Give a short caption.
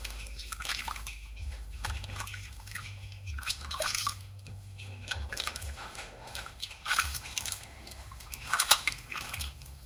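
Water splashing and dripping in a small plastic tub as hands scoop and pour it over a newborn baby monkey: irregular small splashes and drips.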